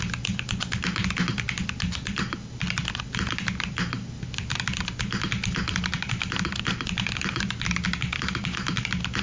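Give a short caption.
Typing on a MelGeek Mojo 84 mechanical keyboard with linear custom plastic Kailh switches and a silicone mute pad: a quick, gentle stream of soft keystrokes, typing really quietly.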